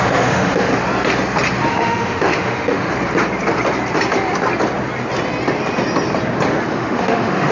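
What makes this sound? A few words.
train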